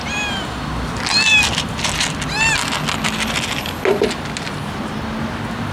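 Domestic cat meowing three times, short meows that rise and fall in pitch, then a sharp clack about four seconds in as a plastic food container is set down on a wooden bench.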